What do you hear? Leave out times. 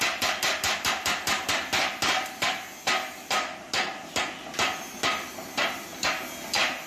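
Mechanical power hammer forging red-hot steel.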